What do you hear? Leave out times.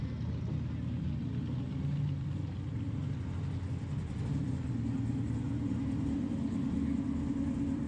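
Vehicle engine idling.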